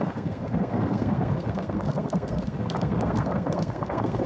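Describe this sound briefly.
Wind buffeting the microphone outdoors.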